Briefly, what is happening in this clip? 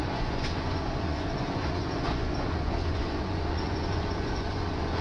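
Diesel railcar running, heard from inside the carriage.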